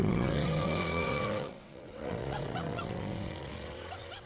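A powerful car engine accelerating hard: the revs climb steadily, drop sharply as it shifts up about one and a half seconds in, then climb again through the next gear.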